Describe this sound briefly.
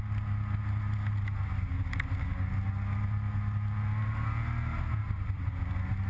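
Snowmobile engine running at trail speed, its pitch rising and falling over and over as the throttle is opened and eased.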